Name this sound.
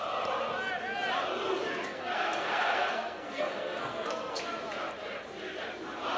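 crowd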